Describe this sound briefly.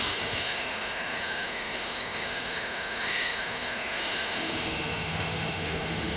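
Pressure washer running, its wand spraying water onto a concrete floor in a steady, unbroken noise.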